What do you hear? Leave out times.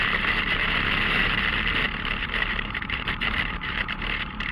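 ATV engine running steadily while the quad drives along a dirt trail, heard close up from the front of the machine.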